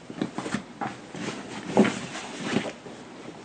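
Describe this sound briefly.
A large snake-tail costume being handled.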